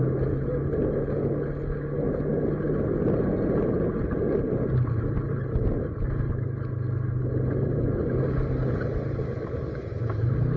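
An off-road vehicle's engine running as it drives over a rough dirt track, a steady drone over the rumble of the ride. The engine note dips briefly about halfway through and climbs near the end as it speeds up.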